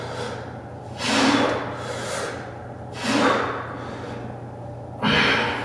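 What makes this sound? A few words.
breathing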